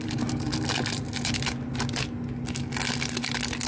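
Foil wrapper of a Panini Prizm basketball card pack crinkling in the hands and being torn open, in a quick run of irregular rustles and crackles.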